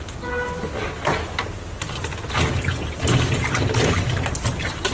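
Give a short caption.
Cucumbers being washed by hand in a bowl of water: splashing and dripping, with irregular knocks and clatters as they hit the bowl.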